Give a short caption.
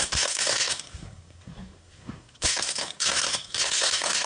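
1930s Underwood portable typewriter being typed on.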